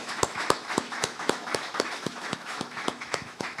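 Small audience applauding, with individual hand claps heard distinctly.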